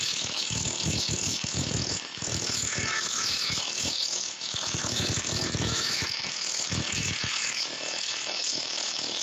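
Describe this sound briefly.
Yellow corded DeWalt drill spinning a Sand-O-Flex sanding wheel with 80-grit abrasive strips against carved wood: the motor's whine under a fast, continuous flutter of the strips striking the wood. The loudness dips and comes back several times as the wheel is pressed on and eased off.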